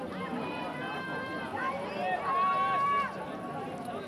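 Voices of trackside spectators calling out to the runners, overlapping, with one loud drawn-out shout about two and a half seconds in that lasts under a second.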